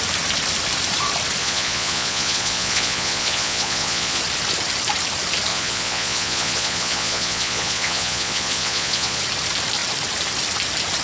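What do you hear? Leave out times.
Heavy rain falling steadily on lawn, street and plants: a continuous, even hiss of countless drops.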